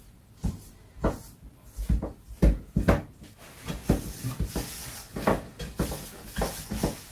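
Hands mixing and kneading flour-and-water dough in a bowl: irregular soft knocks and thumps, with some rubbing.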